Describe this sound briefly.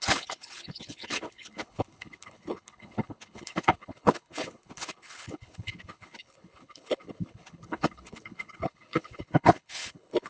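A wooden rolling pin rolling out dough on a wooden tabletop: irregular knocks and taps of the pin and hands against the table.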